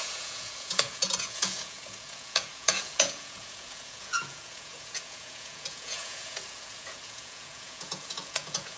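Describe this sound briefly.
Metal slotted spatula scraping and clinking against a stainless steel pot while stirring diced chicken in sauce, over a steady low sizzle.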